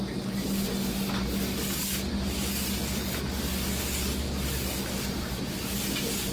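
Soft rustling of paper book pages being turned, with hands brushing over the paper in a few soft swishes, the clearest just after the start and around one and a half seconds in. A faint steady low hum runs underneath.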